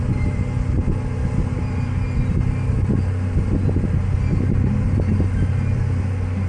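Steady low engine hum, with irregular thumps of wind buffeting the microphone.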